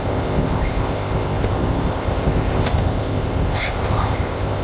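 Ocean surf washing steadily, with wind buffeting the microphone in a heavy low rumble. A few faint, short calls sound in the distance, most clearly about four seconds in.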